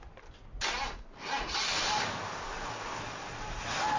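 A 1978 Ford F-150's 351 V8 starting up about a second in and then running steadily, getting briefly louder near the end.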